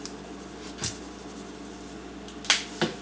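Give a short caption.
Spice containers handled on a kitchen counter.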